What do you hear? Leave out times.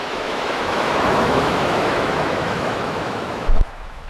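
Surf on a shingle beach.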